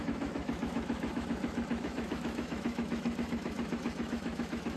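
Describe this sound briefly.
R.A. Lister single-cylinder stationary diesel engine driving a generator, running steadily at constant speed with an even, rapid exhaust beat.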